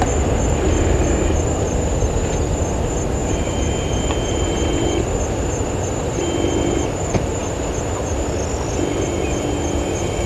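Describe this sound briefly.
Insects trilling steadily at a high pitch as a continuous chorus, with short bird calls now and then.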